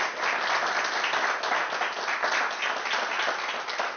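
Audience applauding: a room full of people clapping steadily in welcome of the next speaker.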